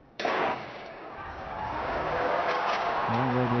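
Starting gun for a sprint hurdles race, a sharp report about half a second in, followed by the stadium crowd's roar building as the hurdlers run.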